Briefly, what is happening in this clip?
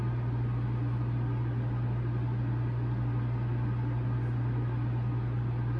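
A steady low mechanical hum with a faint even hiss over it.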